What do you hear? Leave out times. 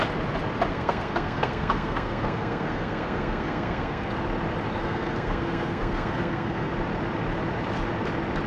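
Utility bucket truck's engine running steadily to power the boom.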